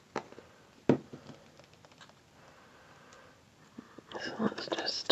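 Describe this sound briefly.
A woman's soft whispered muttering to herself.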